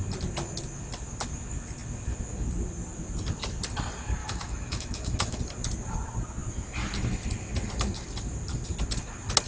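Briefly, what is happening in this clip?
Typing on a computer keyboard: sharp keystroke clicks in irregular runs with short pauses between words.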